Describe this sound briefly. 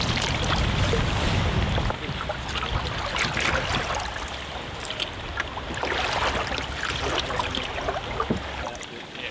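Canoe paddling on a choppy loch: water splashing and lapping against a wooden cedar-strip canoe as the paddle dips, with wind rumbling on the microphone.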